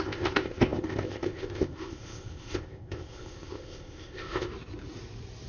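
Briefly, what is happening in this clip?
A pour-glue diamond painting canvas with its plastic cover film, crinkling and crackling as it is rolled up by hand to work out the wrinkles.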